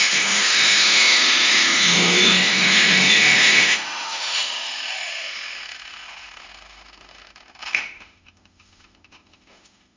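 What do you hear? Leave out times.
Angle grinder running against the rusty steel body of a Porsche 914, throwing sparks.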